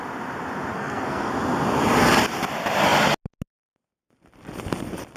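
Hiss of tyres on a wet highway swelling for about two and a half seconds and then falling away, like a vehicle passing. It cuts off suddenly to silence for about a second, then wind buffets the microphone while riding in the rain.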